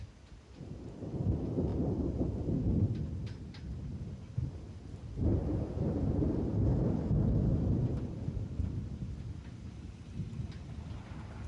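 Thunder rumbling in two long rolls, the first starting about a second in and the second about five seconds in, each swelling and fading, over a light steady hiss of rain.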